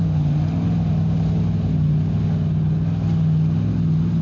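Lifted Ford pickup's engine held at steady high revs as it drives through a mud pit on big mud tyres, easing off just before the end.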